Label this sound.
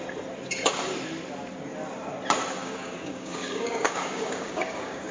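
badminton racket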